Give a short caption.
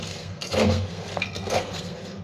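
Steel spoon scraping round a stainless steel bowl, tossing crisp fried boondi and peanuts together.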